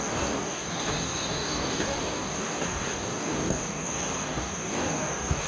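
Rainforest insects droning on one steady high-pitched note, over a faint background hiss. Scattered footsteps crunch on dry leaf litter, with one sharper knock about halfway through and a few short faint chirps in the first two seconds.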